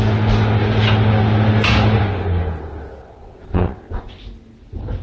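A steady electrical hum, like a small fan motor, that stops with a sharp click about one and a half seconds in and dies away over the next second. A single knock follows about a second later.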